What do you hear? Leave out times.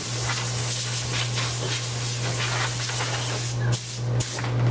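Compressed air blowing broken glass debris off an opened iPad 3 frame.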